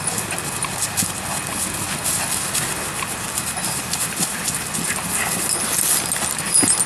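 Hoofbeats of a ridden grey horse moving briskly over grass, faint clicking steps with a few sharper ones near the end, over a faint steady low hum.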